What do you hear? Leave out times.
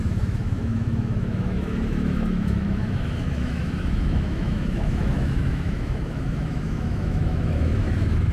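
Street traffic: motor vehicles passing with a steady low engine and tyre rumble that swells and fades several times as they go by.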